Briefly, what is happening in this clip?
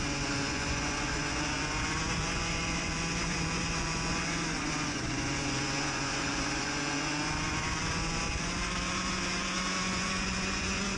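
Cadet racing kart's engine heard from onboard at racing speed.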